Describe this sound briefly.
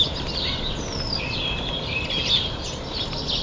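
Several small birds chirping and trilling continuously, many quick overlapping calls, over a steady low background noise.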